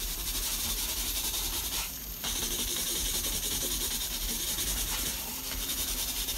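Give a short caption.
Koh-i-Noor Triograph 2B graphite pencil scratching steadily on paper as a sphere is shaded in with continuous back-and-forth strokes.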